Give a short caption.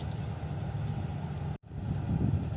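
Kartar 4000 combine harvester's diesel engine and threshing machinery running steadily while it cuts wheat.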